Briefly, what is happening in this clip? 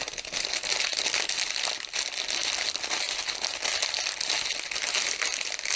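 Plastic bag of bagged diamond-painting drills and number labels crinkling as it is handled and turned over, a continuous run of crackling with a few louder flurries.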